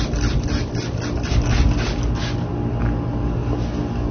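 Hand trigger spray bottle squirting alcohol-and-water solution onto a car headlight: a quick run of short hissy sprays, several a second, stopping after about two and a half seconds.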